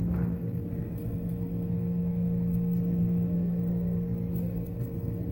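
Steady low machine hum, like a fan or air-conditioning unit running, holding one even tone throughout, with a few faint ticks.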